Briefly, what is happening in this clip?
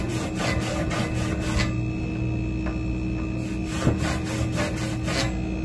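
A small brush scrubbing dust off refrigerator coils.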